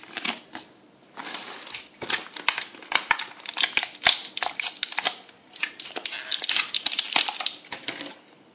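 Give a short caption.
Clear plastic toy packaging crinkling and crackling in the hands as a toy is worked out of it.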